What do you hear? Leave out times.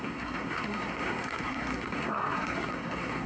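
Stick welding arc with a 2 mm electrode on a stainless steel catalytic converter shell, crackling and sizzling.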